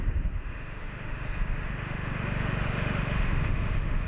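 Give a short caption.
Engine of a vehicle running steadily on the move, mixed with heavy wind rumble on the microphone.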